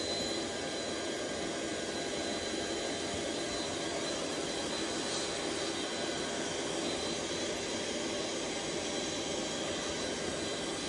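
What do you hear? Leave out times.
Electric air pump running steadily, blowing air through a hose into the valve of a large vinyl inflatable as it fills: a constant whooshing motor noise with a steady whine.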